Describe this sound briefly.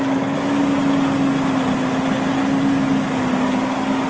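Steady machine drone heard from inside a silage truck's cab: the truck's engine running with a Krone BiG X 1100 forage harvester chopping alongside, under one steady hum that wavers slightly.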